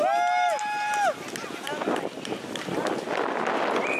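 A long, drawn-out shout lasting about a second near the start, followed by a jumble of further voices and a few sharp knocks.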